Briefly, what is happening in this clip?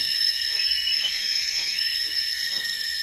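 Steady high-pitched drone of forest insects.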